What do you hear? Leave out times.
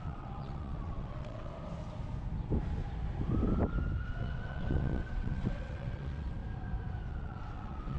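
An emergency vehicle's siren wailing.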